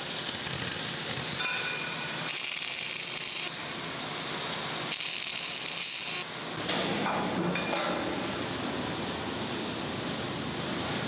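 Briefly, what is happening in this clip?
Arc welding on heavy steel plate.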